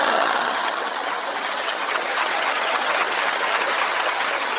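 A live audience applauding, a dense patter of many hands clapping, loudest at the start and then steady.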